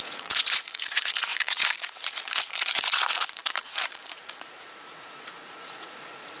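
A foil wrapper of a Panini NBA Hoops basketball trading-card pack being torn open and crinkled for about four seconds, then the crinkling stops.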